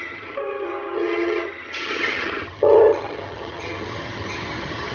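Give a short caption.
Nathan K5LA five-chime air horns on Amtrak GE Genesis locomotives sounding a chord.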